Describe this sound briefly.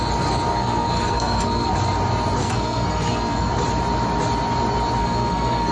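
Steady mechanical hum and whir of an ICEE frozen-drink dispenser and the store's refrigeration running, with a constant high whine through it. A few faint clicks as the dispenser tap handles are worked and the cup is filled.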